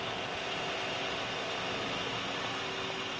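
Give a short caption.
Miyano ANX-42SYY CNC turning center running a machining cycle: a steady mechanical whine and hiss of spindle, cutting and coolant.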